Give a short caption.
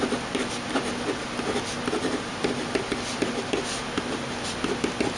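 Uni-Ball Vision RT 0.6 mm rollerball pen writing on a sheet of paper.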